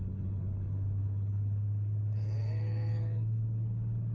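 Cummins 6.7-litre turbo-diesel exhaust droning inside the cab of a Ram 3500 under light acceleration: a steady low drone that grows slightly louder about a second in. The exhaust runs two mufflers in series, and the drone is unchanged by the second one.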